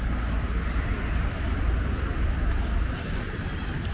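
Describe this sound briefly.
Open-air urban ambience.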